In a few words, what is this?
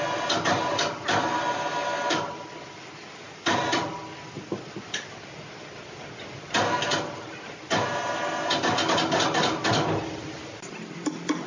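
hammer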